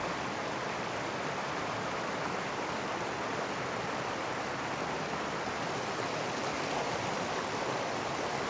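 Steady rush of river water spilling over the edge of a concrete slab bridge (low-water crossing).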